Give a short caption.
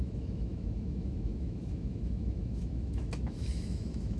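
Jet airliner cabin noise on final approach, heard from a window seat: a steady low rumble of the engines and the airflow over the airframe.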